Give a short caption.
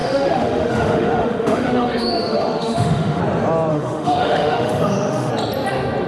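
Indoor basketball game in a large, echoing gym: the ball bouncing on the hardwood court, many short high sneaker squeaks, and players calling out indistinctly.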